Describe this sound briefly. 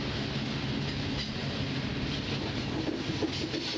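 Freight train running, heard from on board.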